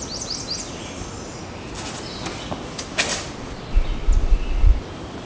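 A small bird gives a quick run of rising chirps at the start. Then come short rustles and rubbing as the rubber threshold strip is pressed down onto the concrete, and a low muffled rumble for about a second near the end.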